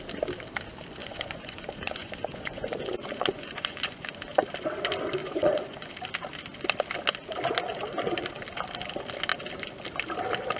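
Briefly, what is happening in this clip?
Underwater sound picked up through a small action camera's waterproof housing while snorkeling: a muffled watery hiss full of small crackling clicks.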